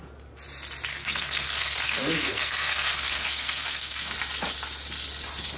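Hot cooking oil in a cast-iron skillet starts sizzling loudly about half a second in as a test piece is dropped in, and keeps sizzling, easing slightly: the oil is hot enough to fry.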